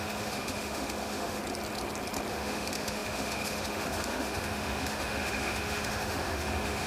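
Southern Railway Schools class 4-4-0 steam locomotive No. 30926 'Repton' approaching at a distance, heard as a steady hiss and low rumble that grows louder in the second half.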